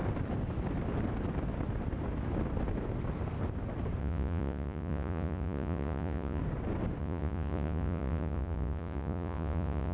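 Volkswagen Tiguan driving on a gravel dirt road: a steady, loud rumble of tyres and road noise, with wind buffeting the microphone.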